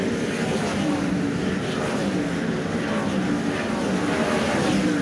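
Winged 410 sprint cars racing on a dirt oval, several V8 engines running loud together, the pitch rising and falling as cars pass.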